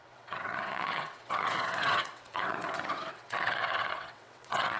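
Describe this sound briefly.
Small dog growling in play while tugging on a rope toy: a few short growls.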